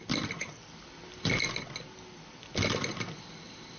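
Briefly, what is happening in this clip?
Mamod SR1A toy steam engine: its steam whistle gives several short toots, showing the boiler is under pressure.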